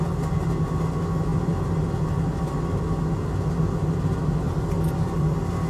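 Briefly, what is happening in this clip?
Steady low hum of a running motor or fan, even throughout with no distinct events.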